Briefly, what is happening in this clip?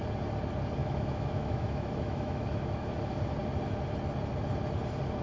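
Interior sound of a 2004 Neoplan AN459 articulated transit bus under way, its Caterpillar C9 ACERT diesel engine howling at a steady pitch over constant road rumble.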